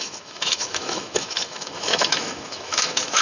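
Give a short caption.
Hand tools working on bolts at the engine's alternator bracket: scattered light metallic clicks and clinks.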